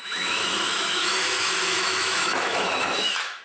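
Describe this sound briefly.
Electric drill with a 7/16-inch wood bit boring through a wooden screen frame.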